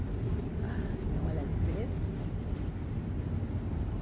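Steady low engine and road rumble inside a moving tour bus.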